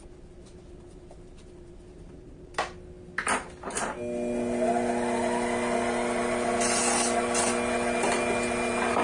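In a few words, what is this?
lathe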